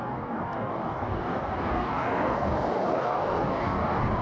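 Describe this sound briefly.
Motorway traffic: lorries and cars passing close by, a steady wash of tyre noise and diesel engine drone that swells and fades as each vehicle goes by.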